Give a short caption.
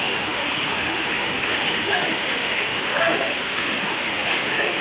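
Heavy rain falling steadily, a continuous even hiss of water.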